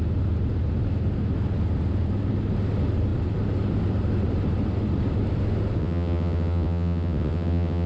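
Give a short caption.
2019 Harley-Davidson Softail Slim's V-twin engine running steadily at cruising speed, mixed with wind and road rush.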